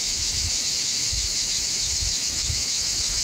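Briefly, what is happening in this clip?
Dense daytime chorus of insects.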